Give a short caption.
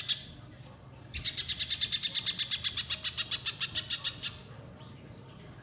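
Little spiderhunter singing.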